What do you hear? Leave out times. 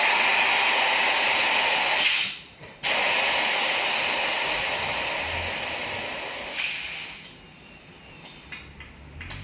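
Compressed air hissing loudly in two long blasts.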